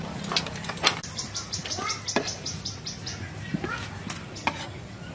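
A knife clicks and scrapes against lobster shell and meat on a wooden cutting board and a metal tray, in scattered sharp knocks. About a second in, a rapid run of insect chirps at about ten a second lasts roughly two seconds.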